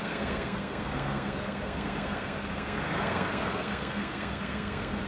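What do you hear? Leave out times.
Long rake of DB Cargo bogie hopper wagons on a stone train rolling steadily past at speed: a continuous rumble of wheels on rail, with a couple of sharp clacks.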